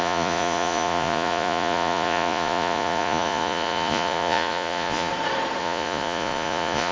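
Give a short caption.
Steady hum of running machine-shop equipment, made up of several steady tones.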